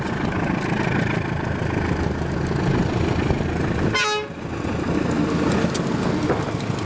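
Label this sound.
diesel locomotive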